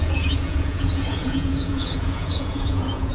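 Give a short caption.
Small birds chirping over and over outdoors.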